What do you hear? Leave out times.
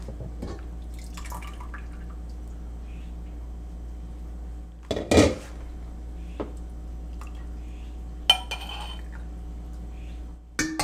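Kitchen dishes, pans and utensils clinking and clattering in separate bursts.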